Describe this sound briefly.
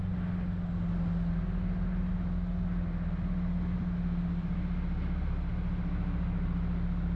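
Heavy tow truck on the move: a steady low engine and road drone.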